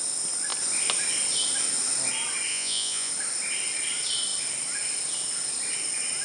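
Tropical forest ambience: a steady high-pitched insect chorus, with birds calling in short notes, some sliding downward, repeating about once a second.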